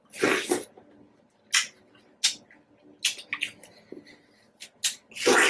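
Watermelon being eaten close to the microphone: wet mouth clicks and smacks of chewing, with two louder juicy slurps about half a second in and near the end.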